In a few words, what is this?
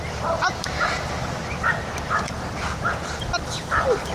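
dog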